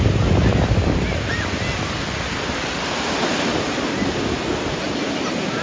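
Small waves breaking and washing up on a sandy beach in a steady rush, with wind buffeting the microphone, strongest in the first second or so.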